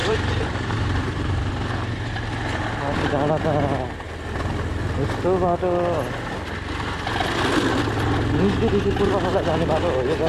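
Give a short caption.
Motorcycle engine running at steady low revs while being ridden over a rough gravel road, with a person's voice coming and going over it several times.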